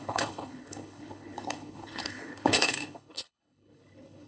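Steel spoon stirring custard milk in a stainless steel pot, scraping and clinking against the pot's sides and bottom, with one louder clank near three seconds in. The sound then cuts off suddenly for a moment.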